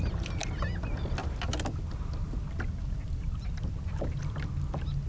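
Small-water lapping and slapping against a plastic kayak's hull, over a low steady rumble, with scattered small clicks and ticks.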